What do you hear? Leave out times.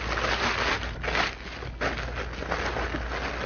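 Tissue paper crinkling and rustling in a run of irregular handfuls as it is pulled back and folded open to unwrap a pair of sneakers in their cardboard shoebox.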